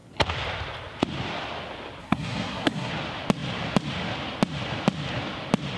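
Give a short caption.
Aerial firework shells bursting overhead.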